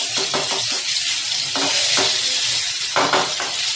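Ginger-garlic paste sizzling in hot oil in a metal wok, stirred with a metal spoon that scrapes and knocks against the pan; one louder knock comes about three seconds in.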